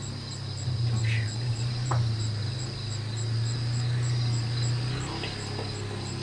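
Night insects calling: a high chirp repeating about four times a second over a steady pulsing trill, with a low steady drone underneath and a few faint short calls.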